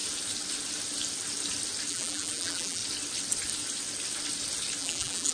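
Flour-coated chicken shallow-frying in a little oil in a small camping pan over a wood fire: a steady sizzle with scattered small crackles.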